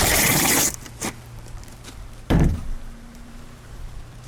scraping-sandy
A sandy, scraping sound I used in one of my audiobooks. Do what you want with it.